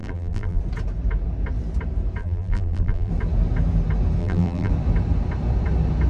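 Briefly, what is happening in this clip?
Semi-truck on the move: steady diesel engine and road rumble.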